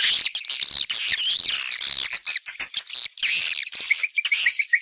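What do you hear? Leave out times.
Many swiftlets chirping and twittering densely and without pause, high-pitched. This is a swiftlet lure recording, the kind played from speakers to draw the birds into a building to nest.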